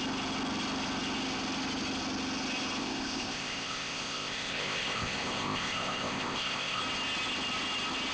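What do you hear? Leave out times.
Portable circular-blade sawmill's engine running steadily at speed, the large saw blade spinning.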